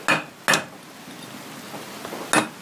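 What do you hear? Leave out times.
Hammer striking metal: a new front wheel bearing being driven into an Oka's front hub through the old bearing race used as a drift, to sink it deep enough for the circlip. The blows come in short runs of three or four.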